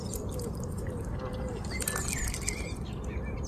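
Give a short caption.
Mute swan feeding at the water's edge, dabbling its bill in the water with small splashes and drips.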